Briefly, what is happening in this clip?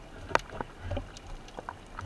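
Underwater sound picked up by a camera on a speargun.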